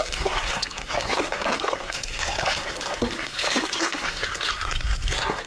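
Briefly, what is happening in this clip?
A small hooked brown trout splashing and thrashing at the surface of a shallow stream as it is reeled in and netted, over trickling stream water, with many quick sharp splashy ticks throughout.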